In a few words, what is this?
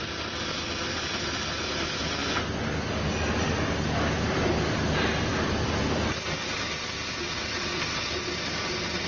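welding arc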